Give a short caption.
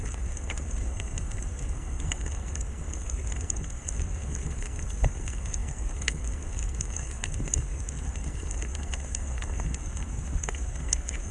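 Underwater ambience heard through an action camera's waterproof housing: a steady low, muffled rumble with frequent small clicks and crackles scattered throughout.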